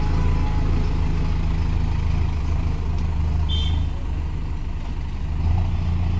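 Mahindra Arjun Novo 605 DI-i tractor's four-cylinder diesel engine running steadily as the tractor pulls away, growing a little fainter with distance. A brief high beep comes about three and a half seconds in.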